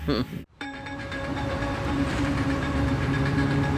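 A steady drone of several held tones over a hiss, swelling in level over the first couple of seconds after a brief gap.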